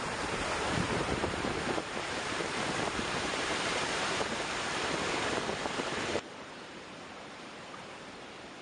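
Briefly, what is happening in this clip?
Water rushing over a river side weir, loud and steady, mixed with wind on the microphone.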